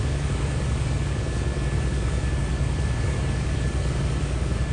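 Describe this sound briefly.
Helicopter in flight heard from inside the cabin: a loud, steady drone of rotor and engine with a thin steady high whine over it.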